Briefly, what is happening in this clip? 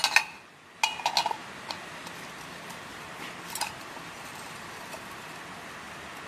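Steel combination spanner clinking against the bolts of a 19-inch Honda mower's blade-carrier disc as its four bolts are undone.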